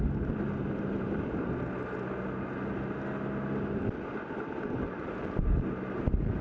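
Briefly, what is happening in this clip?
Formula Renault 2.0 single-seater's four-cylinder engine heard onboard at speed, its revs rising and dropping with the gear changes.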